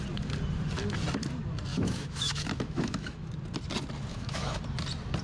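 A knife is scraped through a styrofoam box lid, which is then pried open, giving a run of irregular crackles, scrapes and squeaks from the foam. Under it is a steady low background hum.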